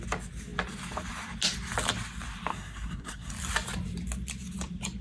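Paper handling: sticker sheets rustling and small stickers being peeled off their backing, a string of light ticks and crackles with one sharper click a little under one and a half seconds in.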